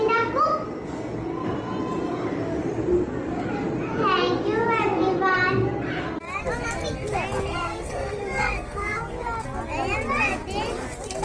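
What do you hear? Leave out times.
Young children's voices.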